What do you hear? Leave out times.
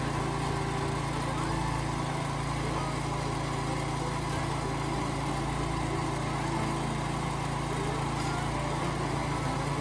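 Small gasoline engine of a Harbor Freight towable backhoe running steadily, with no change in speed.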